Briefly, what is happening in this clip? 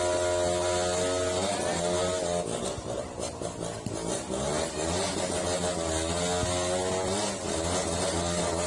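An engine running throughout.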